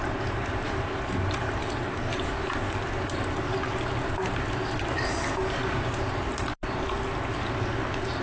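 Wet squelching of hands rubbing thick yogurt masala marinade over a whole chicken and potato pieces, with scattered soft wet clicks, one sharper about four seconds in, over a steady low hum.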